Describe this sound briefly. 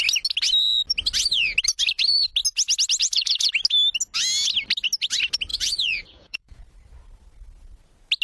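European goldfinch singing: rapid, varied twittering phrases full of quick chirps and trills.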